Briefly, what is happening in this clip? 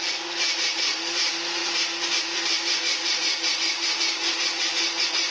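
Ice shaver running, shaving a block of ice into snow for patbingsu.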